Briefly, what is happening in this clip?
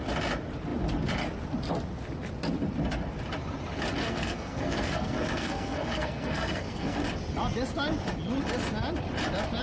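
Semi-trailer landing gear being cranked up by hand: a steady run of clicks and rattles from the crank and its gearing, with two low thumps along the way.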